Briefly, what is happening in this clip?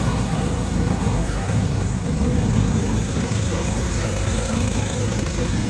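Small engine of a tracked amphibious 8x8 ATV running steadily as the machine crawls through mud and water.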